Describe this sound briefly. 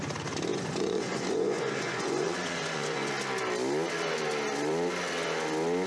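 Polaris Trail Boss 250's two-stroke single-cylinder engine running, just brought back to life after sitting for years.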